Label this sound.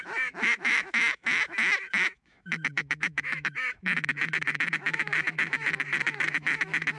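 duck call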